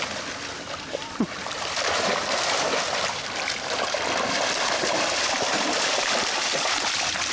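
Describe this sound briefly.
Dogs wading and splashing in shallow lake water, their legs churning the water almost continuously.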